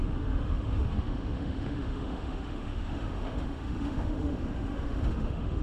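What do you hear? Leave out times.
Mountain bike rolling along a dry dirt singletrack.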